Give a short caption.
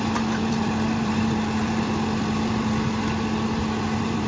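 Diesel tractor engine running steadily under load while pulling a plough through soil.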